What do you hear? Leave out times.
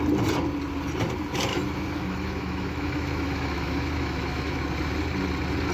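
Diesel engines of an excavator and a Massey Ferguson 260 tractor running steadily at low revs.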